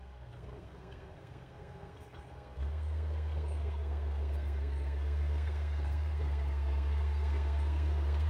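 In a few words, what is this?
bulldozer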